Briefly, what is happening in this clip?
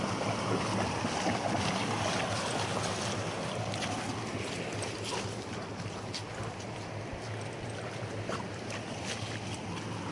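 Shallow creek water running over a rocky bed.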